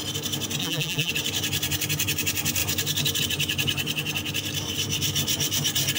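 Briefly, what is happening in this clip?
A small brush scrubbing a water-damaged mobile phone's circuit board with thinner to clean off corrosion deposits: rapid, fine scratchy strokes.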